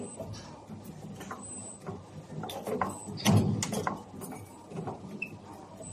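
CNC universal spring forming machine running a forming cycle: its radial tool slides clack and click irregularly as they bend wire into a hook. A louder cluster of knocks comes about three seconds in.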